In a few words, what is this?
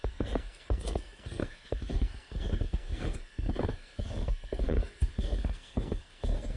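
footsteps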